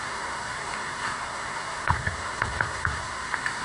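A sharp click about two seconds in, then several lighter clicks and taps: a power cable's plug being handled and pushed into a tablet's power connector.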